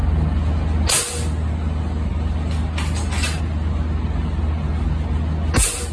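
FX Impact M3 .25 PCP air rifle firing twice, about five seconds apart, each shot a sharp crack as a 33-grain hollow-point slug at about 870 fps smacks into a lead ingot. A few faint clicks fall between the shots, over a steady low hum.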